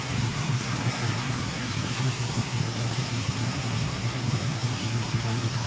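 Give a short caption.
Steady low hum of running production-line machinery, the motors and drives of a roller-conveyor assembly line in a large factory hall.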